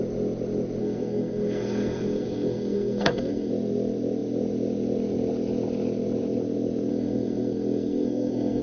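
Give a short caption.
Electric foam-solution pump of a foam generator running with a steady hum while it primes the line until solution flows out of the wand consistently.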